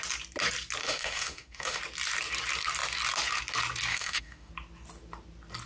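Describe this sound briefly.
Crunchy slime mixed with small foam beads being squeezed and kneaded by hand, giving a dense, irregular crackling and popping.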